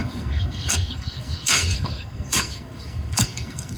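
Garden hoe chopping into damp soil, a sharp strike a little more than once a second, each with a brief metallic click.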